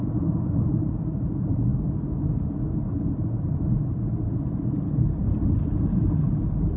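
Steady engine and road noise of a moving car heard from inside the cabin, a continuous low rumble.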